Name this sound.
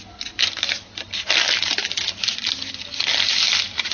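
wrapper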